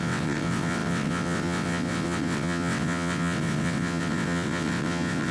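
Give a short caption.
Diesel locomotive engine running loud and steady with a fast, even pulse, working hard enough to throw heavy black exhaust smoke.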